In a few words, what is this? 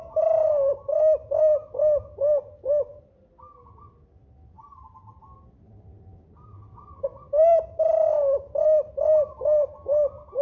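dove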